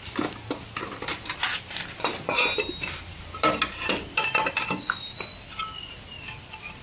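Metal hand tool clicking and clinking against the bolts and aluminium side cover of a Honda TMX motorcycle engine as the cover bolts are loosened and the cover worked off, in irregular taps with a few short metallic rings.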